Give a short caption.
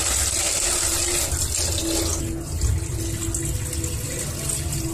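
Kitchen tap running into a steel pot of uncooked pasta in a stainless steel sink as the pasta is rinsed by hand.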